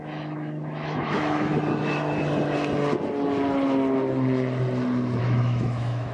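Cessna 402B twin piston-engine plane at takeoff power, climbing out and passing close by. Its engine and propeller drone grows louder, then drops in pitch about three seconds in as it goes past.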